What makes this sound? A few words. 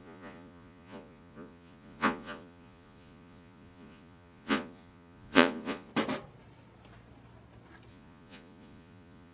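rooster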